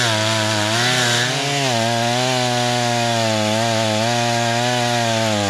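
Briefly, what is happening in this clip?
Chainsaw in a Gilbert mini mill, ripping a board lengthwise from a spruce log. The engine runs under load with its pitch wavering as it cuts.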